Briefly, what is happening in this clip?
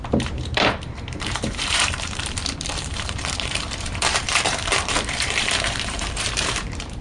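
Clear plastic packaging crinkling and crackling irregularly as it is handled and pulled open.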